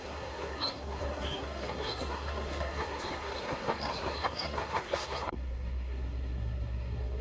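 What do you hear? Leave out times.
Crawler bulldozer working: diesel engine running under a dense metallic clatter and squeak of the steel tracks.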